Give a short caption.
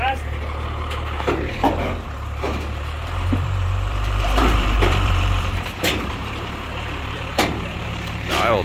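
Pickup truck engine running under load as it backs and manoeuvres a heavy car-hauler trailer.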